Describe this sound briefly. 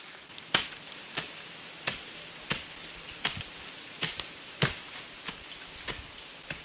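A digging stick jabbed repeatedly into packed earth.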